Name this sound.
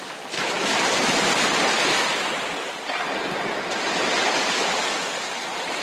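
sea waves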